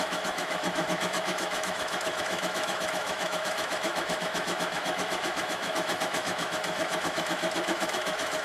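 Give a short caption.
Metal lathe running with a large threaded steel bolt spinning in its chuck: a steady whine over a fast, even mechanical rattle.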